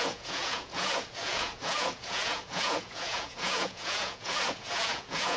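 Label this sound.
handsaw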